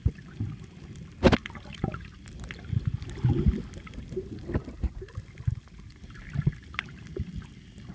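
Muffled underwater sound picked up by a camera held below the surface: low sloshing and gurgling of moving water, with scattered clicks and knocks, the sharpest a bit under one and a half seconds in.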